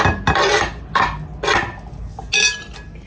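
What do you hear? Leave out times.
Corn kernels being scraped off a wooden cutting board into a ceramic dish.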